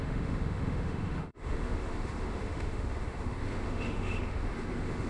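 Motorcycle engine running at low speed in city traffic, with road and wind noise, on a rider's on-board microphone; the sound breaks off for a moment about a second in.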